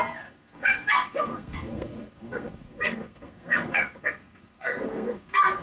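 Young puppies barking: a string of about ten short barks at uneven spacing.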